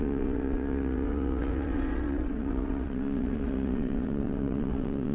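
Kawasaki Ninja 400's parallel-twin engine running at a steady cruise under way. Its pitch dips briefly and recovers twice, about three seconds apart.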